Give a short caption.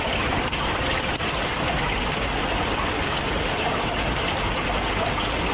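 Steady outdoor nature ambience: an even, unbroken rushing noise with a constant high-pitched hiss over it, like running water or wind in leaves, and a couple of faint ticks.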